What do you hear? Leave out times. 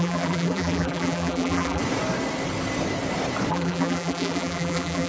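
Filter press machinery running with a steady hum and a faint high whine, broken by a few sharp knocks spread through.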